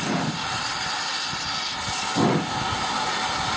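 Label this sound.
steam locomotive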